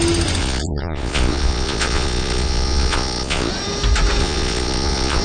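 A steady mechanical whirring with sharp clicks about twice a second, over a low rumble.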